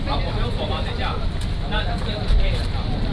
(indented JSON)
{
  "title": "南寮漁港, Lüdao Township - Visitors Pier",
  "date": "2014-10-31 13:59:00",
  "description": "Visitors Pier\nBinaural recordings\nSony PCM D100+ Soundman OKM II",
  "latitude": "22.66",
  "longitude": "121.47",
  "altitude": "7",
  "timezone": "Asia/Taipei"
}